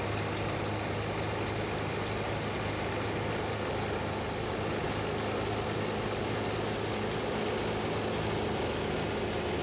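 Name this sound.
combine harvester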